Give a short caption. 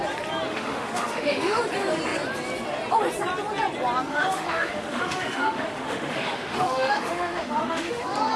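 Several spectators talking at once, their overlapping voices making a steady chatter with no single clear speaker.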